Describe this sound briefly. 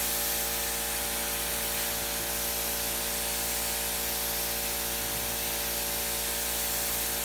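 Gravity-feed air spray gun hissing steadily as it sprays paint, over a steady hum.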